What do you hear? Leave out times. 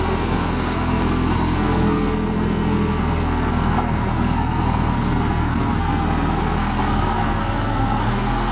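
Case 1840 skid steer's diesel engine running steadily.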